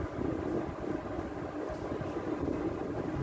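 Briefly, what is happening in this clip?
Steady background hum and rumble.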